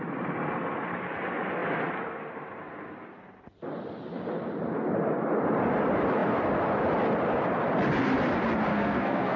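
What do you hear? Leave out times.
Loud, continuous din of artillery shelling and explosions.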